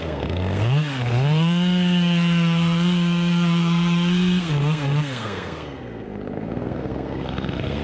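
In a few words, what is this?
chainsaw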